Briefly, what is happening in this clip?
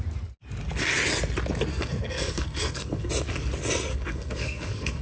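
A man slurping and chewing a mouthful of rice noodles (bún) with chopped chillies.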